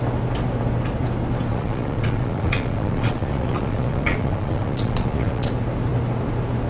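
Shell of a boiled shrimp being peeled apart by hand, giving irregular sharp clicks and crackles about one or two a second that thin out about five and a half seconds in, over a steady low hum.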